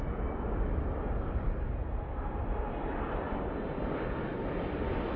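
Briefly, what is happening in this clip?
Boeing 777-300 airliner on final approach passing low overhead.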